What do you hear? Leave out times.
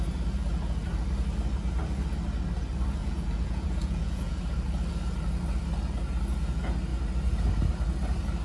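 A crane's engine running steadily with a low, even rumble while the crane lowers and swings a hanging load of ship's engine-room equipment.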